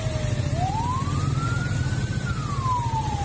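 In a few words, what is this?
ambulance siren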